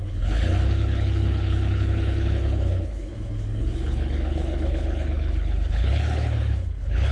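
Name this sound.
car engine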